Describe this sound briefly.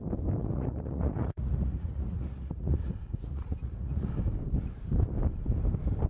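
Wind rumbling on the microphone with irregular crunching footsteps in snow as climbers walk a glacier slope.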